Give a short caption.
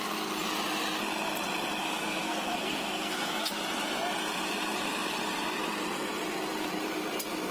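A small engine running steadily.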